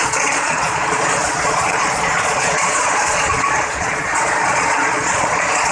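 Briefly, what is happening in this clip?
Heavy wind-driven rain pouring down, a dense steady hiss that swells slightly now and then.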